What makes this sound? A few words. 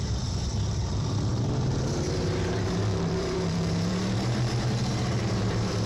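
powerboat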